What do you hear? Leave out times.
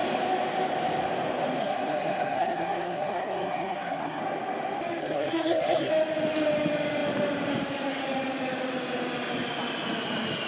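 Bombardier Toronto Rocket subway train pulling out of the station. The traction motors' whine climbs steadily in pitch and grows louder as the train accelerates past, over wheel and rail rumble.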